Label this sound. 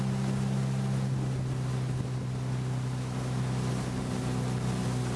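boat motor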